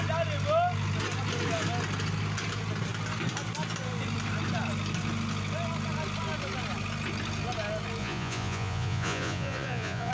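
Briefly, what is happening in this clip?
Diesel engine of a Sonalika tractor running at a steady speed as it pulls a trailer, a constant low hum with no revving.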